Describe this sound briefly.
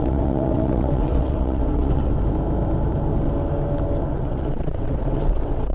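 Mercedes-Benz Citaro city bus's rear-mounted diesel engine idling steadily while the bus stands still.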